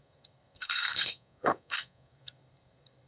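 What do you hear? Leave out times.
Restored padlock being handled: its steel shackle and key giving small metallic clicks and rattles in three short clusters.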